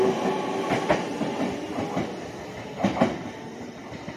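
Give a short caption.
Meitetsu electric train running past.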